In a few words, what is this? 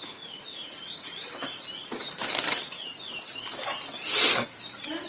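bird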